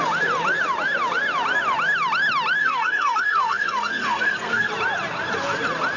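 Emergency vehicle siren on a fast yelp, its pitch sweeping up and down about three times a second, a little fainter near the end.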